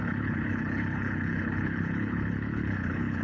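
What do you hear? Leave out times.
Triumph Trident 660's three-cylinder engine running under way, its pitch climbing as it accelerates and dropping back several times as the throttle eases off.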